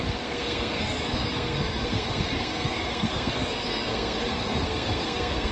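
Northern Class 195 diesel multiple unit standing at the platform with its diesel engines idling, a steady hum with a low rumble. A few faint bird chirps sound over it.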